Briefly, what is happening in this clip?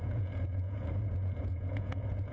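Steady, loud low rumble of wind and road vibration picked up by a seat-post-mounted GoPro Hero 2 on a moving bicycle, with tyres rolling on a paved path.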